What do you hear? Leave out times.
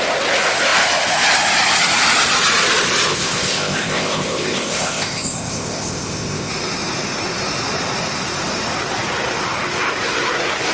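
Jet noise from an F-22 Raptor's two afterburning turbofan engines as the fighter climbs out and passes overhead.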